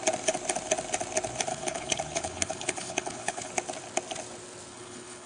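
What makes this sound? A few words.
steam engine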